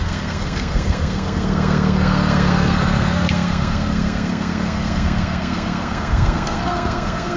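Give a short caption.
Highway traffic: a steady low rumble of road vehicles.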